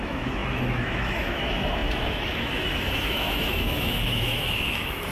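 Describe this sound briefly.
City road traffic.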